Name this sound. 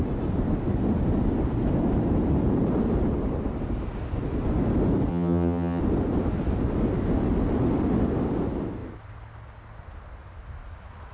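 wind and traffic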